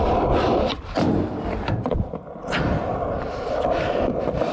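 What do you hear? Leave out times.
Skateboard wheels rolling on smooth concrete, a steady rumble that swells and fades, broken again and again by sharp clacks of the board striking the ground.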